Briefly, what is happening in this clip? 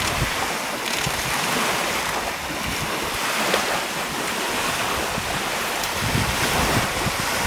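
Steady rush of running creek water with wind noise on the microphone.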